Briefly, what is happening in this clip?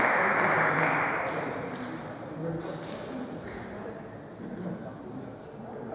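Large sports-hall ambience with scattered sharp clicks of table tennis balls, short high-pitched squeaks and background voices.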